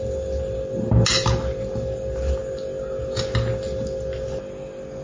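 A Greek salad being tossed in a glass bowl with a metal utensil. Handling rustle of the vegetables, with a few sharp clinks of the utensil against the glass; the loudest comes about a second in.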